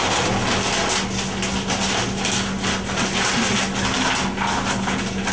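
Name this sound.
paper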